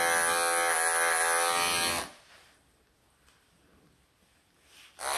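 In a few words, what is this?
pet clippers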